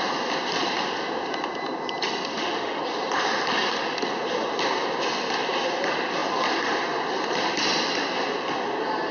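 Recurve bows being shot along a shooting line: scattered sharp knocks of bowstrings released, over a steady background murmur.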